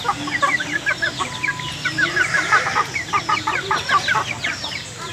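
Chickens clucking and chirping, a busy run of short high notes, many sliding downward.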